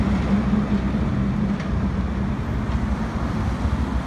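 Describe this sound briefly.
Road traffic running steadily.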